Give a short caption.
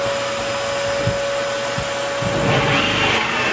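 Cordless drill driving a 1 3/4-inch hole saw up through a wooden desktop from underneath.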